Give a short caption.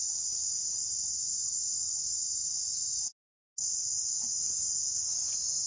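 Dense insect chorus.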